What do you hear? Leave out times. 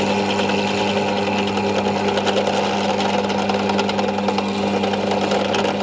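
Benchtop drill press switched on, its motor running with a steady hum while the bit drills a 5 mm hole into an ash block.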